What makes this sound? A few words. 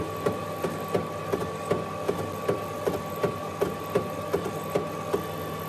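boring machine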